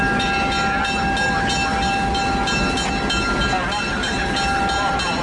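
Diesel-hauled passenger train approaching with a steady low rumble. A bell rings over it in quick, even strikes.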